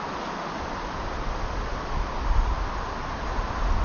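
River water running steadily, with wind buffeting the microphone in an uneven low rumble from about a second in.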